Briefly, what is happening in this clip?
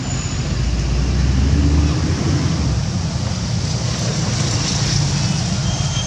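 Steady outdoor background noise with a low rumble.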